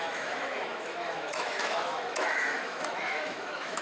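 Heavy steel cleaver chopping a barracuda into steaks on a wooden log chopping block: sharp chops about one and a half seconds in and again just under a second later.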